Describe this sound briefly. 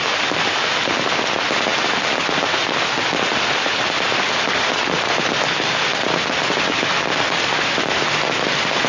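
Steady rain falling on forest foliage: an even hiss with many sharp drop impacts ticking through it.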